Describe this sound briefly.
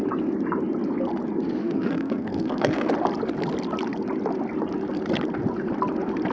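Steady water noise, rushing and gurgling, with many faint clicks scattered through it.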